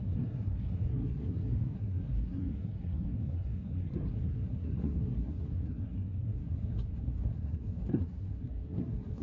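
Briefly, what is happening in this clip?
Car being driven: a steady low road and engine rumble, with a low drone that comes and goes in stretches and occasional light knocks.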